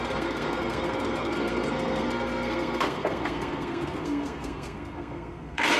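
Takisawa Webb TSL-1000D engine lathe running under power: a steady geared whirr with a thin whine. A click comes about three seconds in, after which the whirr gradually fades, and a short loud burst of noise comes near the end.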